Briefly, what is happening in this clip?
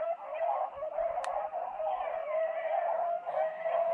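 A pack of beagles baying continuously as they run a rabbit, many voices overlapping.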